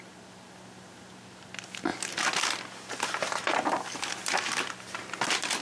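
Low room noise for about two seconds, then a run of crinkling and rustling as a hardcover picture book is closed and turned over to its back cover.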